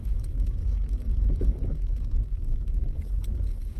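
Low, steady rumble of a vehicle driving slowly along a muddy dirt road, heard from inside it, with a few light knocks.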